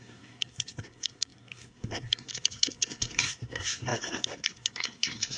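Rapid, irregular clicks and taps of a phone being handled and tapped close to its microphone, sparse at first and growing dense about one and a half seconds in, over a faint steady hum.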